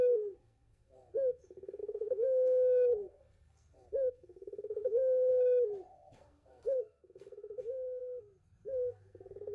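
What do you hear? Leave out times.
Barbary dove of the Indonesian long-cooing 'puter pelung' type, cooing over and over.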